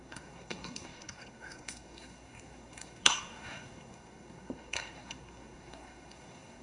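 Forks and a knife clicking and scraping against dinner plates as food is cut and picked up, a few scattered clinks with the sharpest one about three seconds in.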